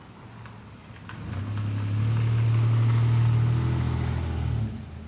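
A low engine hum swells up about one and a half seconds in, holds loud for about three seconds, then drops suddenly to a quieter hum near the end.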